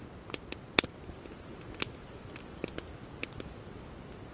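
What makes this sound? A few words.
rain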